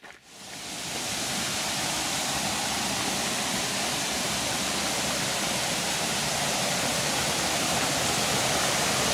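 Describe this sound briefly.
Rushing water of a fast creek tumbling over rocks.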